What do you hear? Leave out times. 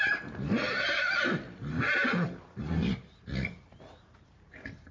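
Horses whinnying: a string of separate high, wavering calls.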